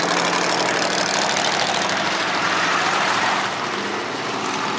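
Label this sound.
race car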